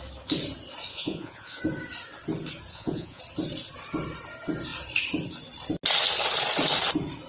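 A hand squelching a boiled egg through thick gram-flour batter in a steel bowl to coat it, in regular wet strokes about three a second. About two-thirds of the way through, a sudden loud hiss lasts about a second and cuts off sharply.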